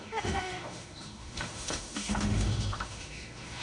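A calf in the pen calling with a short bleat-like bawl about two and a half seconds in, after a fainter call near the start.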